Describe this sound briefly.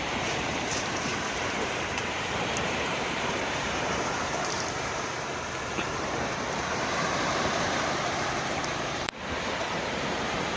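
Sea surf washing up a sandy beach: a continuous rushing that swells and eases.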